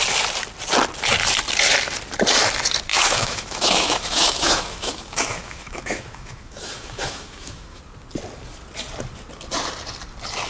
Sound effects > Human sounds and actions
Walking slowly in the forest Location: Poland Time: November 2025 Recorder: Zoom H6 - XYH-6 Mic Capsule
slow, walking, rustle, leaves, stereo, forest